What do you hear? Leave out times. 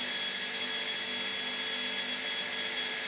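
A handheld rotary tool running with a steady whine as its burr grinds a metal sword pommel.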